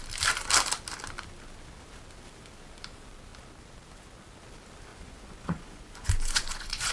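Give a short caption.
Foil wrappers of Topps baseball card packs being torn open and crinkled by hand, in two bouts of crackling.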